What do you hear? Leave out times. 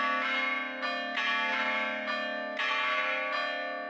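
Three church bells cast by the Gescher foundry, struck by hammers rather than swung, ringing together.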